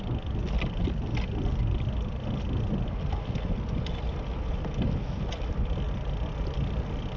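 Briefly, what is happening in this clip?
Wind rushing over the microphone of a camera riding on a moving bicycle, with frequent small knocks and rattles as the bike rolls over rough pavement.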